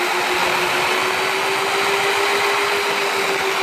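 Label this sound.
chainsaw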